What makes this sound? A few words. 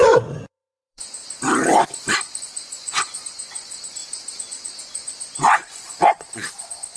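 dog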